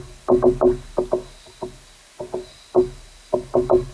Lithuania, Utena, woodpeckers morse
woodpecker morning on the top of pine-tree. recorded with contact microphone
19 October 2011, 16:15